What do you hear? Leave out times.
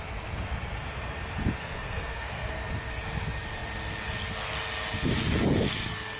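Electric RC helicopter (CopterX 450 class) in flight: its motor and rotors make a steady high whine that grows louder while it hovers close, mid-way.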